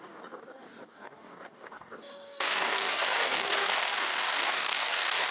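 Riding noise from a motorcycle on the move: fairly quiet road and traffic sound for about three seconds, then an abrupt jump to loud wind rushing over the microphone that stays steady.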